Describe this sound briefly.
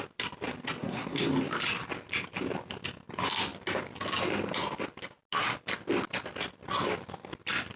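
Two people chewing and biting fruit fast, grapes and crisp green Thai jujubes: a busy, irregular run of short crunches and mouth clicks.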